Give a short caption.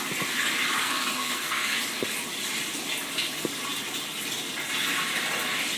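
Water running and splashing steadily in a turtle tank, the sound of the filter's outflow, swelling and easing slightly.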